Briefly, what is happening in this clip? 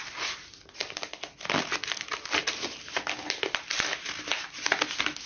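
Paper page of a journal crinkling and rustling as it is rolled and folded by hand around a small object, with irregular crackles.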